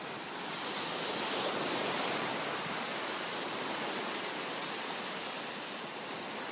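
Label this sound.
ocean waves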